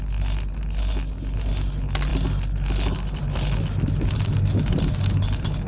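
Wind buffeting the microphone during a ride on a Doppelmayr three-seat chairlift, with a low rumble that grows louder in the second half as the chair passes a lift tower and the haul rope runs over its sheaves.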